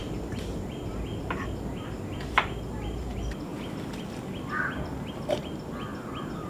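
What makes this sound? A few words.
birds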